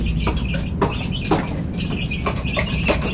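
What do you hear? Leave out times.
Chickens clucking and chicks peeping, with many short clicks and rustles throughout.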